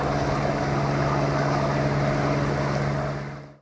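A boat's engine running steadily with a low, even hum, over a hiss of wind noise; it all fades out about three and a half seconds in.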